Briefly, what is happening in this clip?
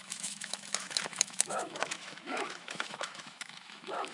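Frozen leaves on a shrub crackling and rustling as a hand handles them.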